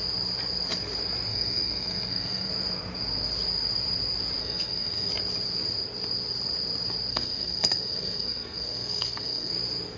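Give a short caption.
A house cricket singing a steady, high-pitched trill that breaks off briefly a few times, with faint clicks from trading cards in plastic holders being handled.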